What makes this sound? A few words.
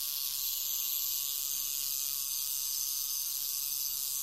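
tattoo machine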